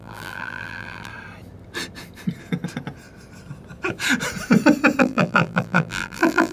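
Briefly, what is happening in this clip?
A man's short breathy gasp.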